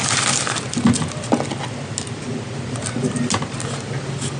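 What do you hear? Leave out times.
Light clicks and rustling of desk items being handled: gel pens lifted from a clear plastic pen case and paper moved.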